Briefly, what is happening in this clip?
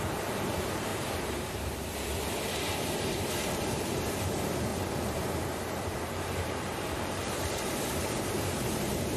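Ocean surf breaking and washing up onto a sandy beach.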